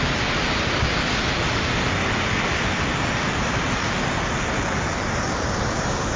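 Muddy flash-flood water rushing and churning down a river channel: a loud, steady rush of water.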